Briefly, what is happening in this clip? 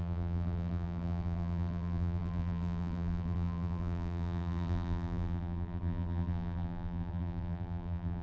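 Diesel engines of large farm tractors running steadily under load while pushing and packing chopped corn silage on a pile.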